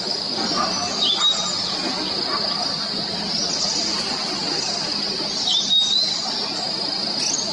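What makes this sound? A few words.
insects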